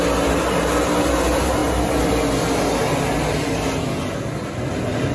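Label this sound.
race car engine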